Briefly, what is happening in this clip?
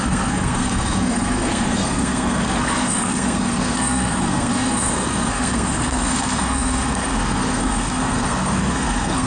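Clear plastic packaging handled as headphones are lifted out of their tray.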